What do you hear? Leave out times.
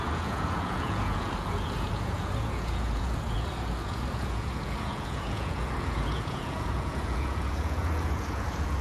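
Steady noise of road traffic with a deep, fluctuating rumble underneath.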